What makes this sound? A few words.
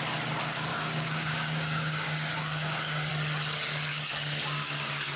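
propeller aircraft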